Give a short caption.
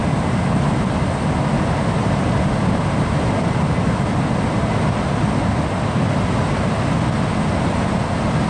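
Case IH 9250 Axial-Flow combines running steadily while harvesting corn with a 16-row corn head, the nearest one unloading on the go into a grain cart pulled by a tracked tractor. Loud, even machinery noise with a thin high whine over it.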